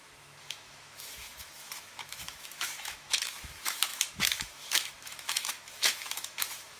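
A sheet of printer paper crinkling and crackling as bare toes curl and scrunch it on a wooden floor. Irregular sharp crackles start about a second in and come thicker and louder as the paper bunches up.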